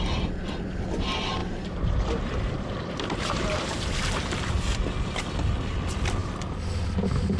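Wind and water lapping against a fishing boat, with a fish splashing and a few sharp knocks in the middle as it is scooped up in a landing net and swung aboard.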